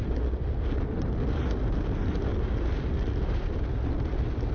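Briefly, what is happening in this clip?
Wind buffeting a handlebar-mounted GoPro Hero5 Black's microphone while a road bike descends at around 26 to 34 mph: a steady, deep rushing noise.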